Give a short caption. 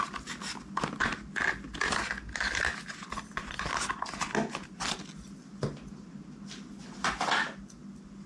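Slime being squeezed and stretched by hand, making bursts of rapid sticky clicks and crackles that come and go in irregular clusters.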